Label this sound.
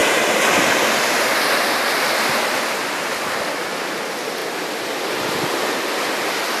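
ocean waves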